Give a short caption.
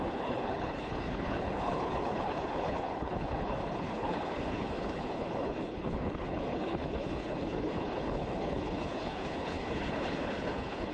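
Passenger train running along the track, heard from aboard: a steady rumble of wheels on rails.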